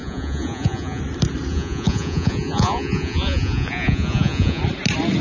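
A series of sharp thumps of American footballs being kicked, about six spread over a few seconds, the loudest two coming near the middle and near the end.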